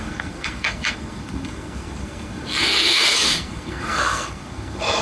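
A person snorting hard through a drinking straw: one loud, rushing snort lasting under a second, about three seconds in, then a softer breath. A few light clicks near the start.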